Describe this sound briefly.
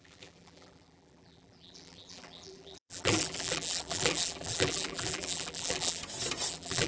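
Sandpaper scrubbed hard and fast over the rusty metal case of an old wind-up clock.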